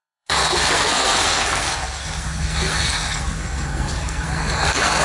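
Small sea waves lapping and washing over shoreline rocks, starting suddenly about half a second in and swelling again near the end, over a low steady hum.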